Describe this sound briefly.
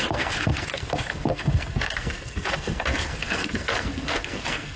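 Footsteps of a trail runner on sandy, dusty ground.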